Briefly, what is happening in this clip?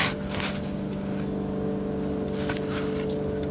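A steady low hum made of several even tones, with a few faint clicks and taps over it.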